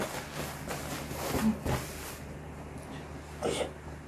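Rustling and crinkling of a disposable absorbent pad being unfolded and spread on the floor. It goes quiet about two and a half seconds in, then two short knocks.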